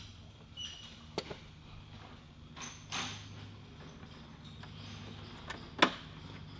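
Hands fitting blue polyester rope into a hard plastic rope-ladder step clamp: small scattered clicks and a brief rustle of plastic parts and rope being handled, the sharpest click about five and a half seconds in, over a steady low hum.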